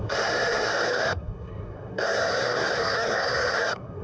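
Two loud bursts of static from a radio, the first about a second long and the second nearly two, each switching on and off abruptly: a weak, staticky transmission.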